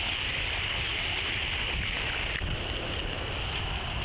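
Waterfall's steady, loud rushing roar, with a low rumble underneath.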